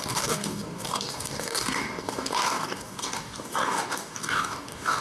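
Raw eggs and eggshells crunched and squished by hand in a wet heap of egg and rice: irregular crackling of breaking shell with wet squelches.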